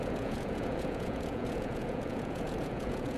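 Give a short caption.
Steady engine and tyre noise inside the cabin of a car driving at street speed, a low, even rumble.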